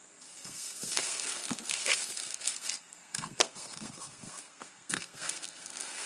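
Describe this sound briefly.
Plastic wrap crinkling and cardboard rustling as hands dig through a TV's packing box, in irregular crackles.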